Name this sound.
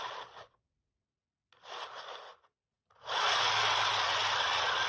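robotic actuator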